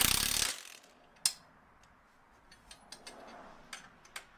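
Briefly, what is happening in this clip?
Cordless impact wrench driving bolts in bursts, hammering as each one tightens.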